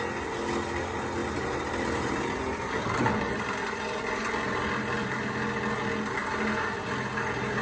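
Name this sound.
angle grinder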